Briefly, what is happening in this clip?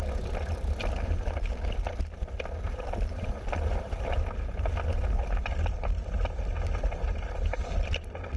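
Wind buffeting a handlebar-mounted camera's microphone on a cyclocross bike ridden over wet grass, with a steady low rumble and frequent small clicks and rattles from the bike over rough ground.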